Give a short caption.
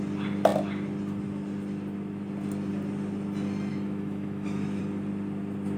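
Kenstar KJ20CBG microwave oven running on its microwave setting, a steady hum from the magnetron and fan with the turntable turning, while peanuts roast inside. A few short sharp clicks sound over the hum.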